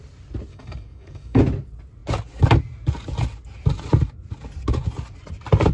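Small cardboard die-cast toy car boxes being handled and set down, making a series of dull thunks, about five strong knocks with lighter rustling between them.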